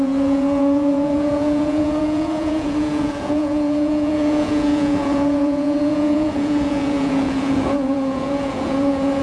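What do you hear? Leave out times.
Kawasaki ZX-25R's 250 cc inline-four engine running at high revs under way, heard from the rider's helmet with wind rush underneath.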